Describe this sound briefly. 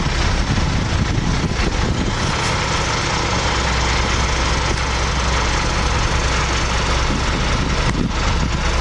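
Diesel engine of a rail multi-purpose vehicle running steadily with a low hum.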